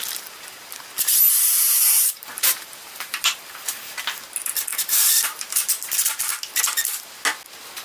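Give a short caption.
Sharp knocks and clicks of wooden jig pieces and one-handed bar clamps being set down and clamped onto a glass sheet, the first few ringing briefly.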